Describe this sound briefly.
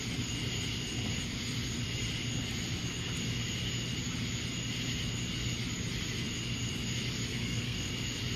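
Night insect chorus: a steady high trill.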